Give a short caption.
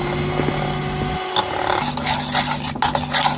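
Frosting being mixed by hand in a bowl: several short scrapes and taps of a utensil against the bowl, over a faint hum.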